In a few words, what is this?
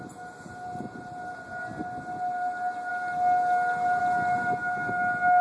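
siren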